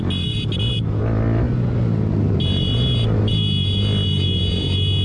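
Motorcycle engine running steadily during a ride, with a shrill high-pitched tone sounding on and off over it.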